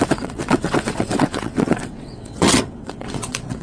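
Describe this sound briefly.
Salad shaken inside a lidded plastic food container.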